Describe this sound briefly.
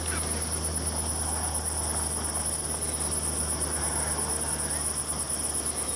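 Crickets trilling: a continuous, rapidly pulsing high-pitched chorus.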